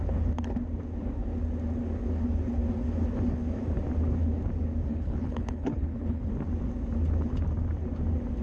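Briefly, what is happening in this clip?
Steady wind and road rumble of a road bicycle racing at speed, with a few short, sharp clicks.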